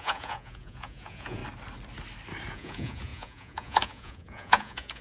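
Hands handling a Barbie doll and its plastic packaging: soft rustles and small knocks, with two sharper clicks about four seconds and nearly five seconds in.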